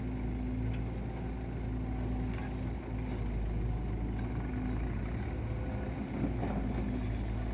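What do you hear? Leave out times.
Volvo EC210D tracked excavator's diesel engine running steadily as it digs and loads soil, with several short thuds and clanks from the bucket and the soil dropping into a tractor trolley.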